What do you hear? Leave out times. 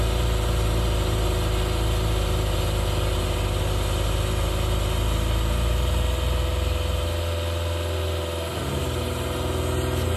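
Cat 279D compact track loader's diesel engine running steadily at high idle, powering a hydraulic Skid Pro 84-inch snowblower as it throws snow.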